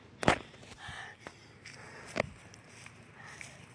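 Sharp knocks and faint rustling from a person walking with a handheld phone: a loud knock about half a second in and a second, quieter one about two seconds later.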